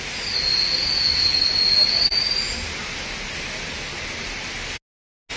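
Steady hiss of rain falling. Over it, a high whistling tone sounds for about two and a half seconds near the start. The sound cuts out briefly near the end.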